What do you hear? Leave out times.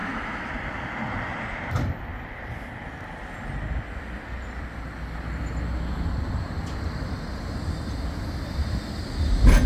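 Bombardier Flexity 2 tram pulling away from a stop and passing close by: a low rumble, with a run of sharp clicks as it goes past.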